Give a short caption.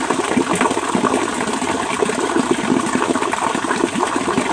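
A forest stream running.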